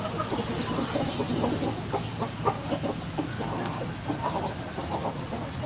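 Chickens clucking in short, irregular calls, over a faint steady low hum.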